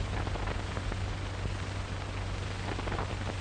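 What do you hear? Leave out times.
Surface noise of an old optical film soundtrack: a steady low hum under hiss and crackle, broken by a few sharp pops.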